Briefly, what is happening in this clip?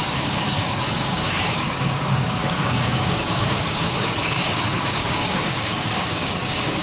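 Automatic glass-jar CNC two-colour screen printing machine running: a steady mechanical hum and whir.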